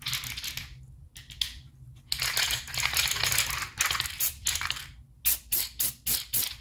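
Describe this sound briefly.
Aerosol spray paint can spraying black paint: a longer hiss.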